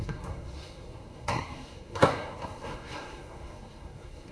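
A metal ladle and tongs clanking against a steel roasting tray and bowl while scooping roasted chicken bones, with two sharp clinks about one and a half and two seconds in.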